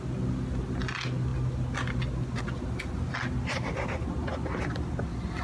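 Handling noise from a handheld phone camera: faint scattered clicks and taps, a sharper one about a second in, over a steady low hum.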